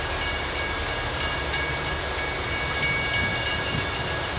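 Grade-crossing warning bell ringing steadily over the low rumble of an approaching US Sugar freight train.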